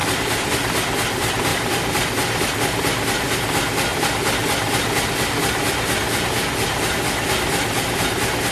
Illingmühle, Hartmannsdorf-Reichenau, Deutschland - Watersawmill Illingmühle, Erzgebirge
I used a Zoom-HC2-recorder.
20 May, 11:00